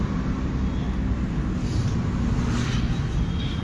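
Steady low rumble of a car's road and engine noise, heard from inside the cabin.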